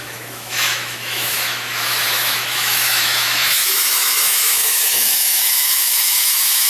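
Beamnova 1500-watt steam cleaner hissing as its wand jets steam onto fabric upholstery: short repeated bursts over a steady low hum at first, then a continuous hiss from about three and a half seconds in.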